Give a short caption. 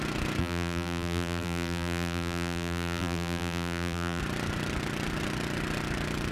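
Honda cruiser motorcycle's engine running steadily under way at road speed, heard close up with a constant rush of wind and road noise.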